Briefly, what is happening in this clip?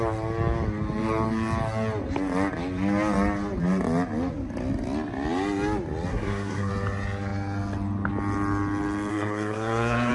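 Engine and propeller of an aerobatic radio-control airplane in flight.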